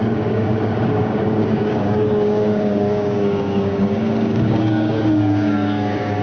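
Racing outboard motors running at high revs as race boats speed along the river, several engine tones heard at once; one tone slides lower in pitch as its boat runs away under the bridge.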